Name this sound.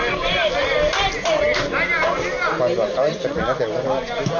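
crowd voices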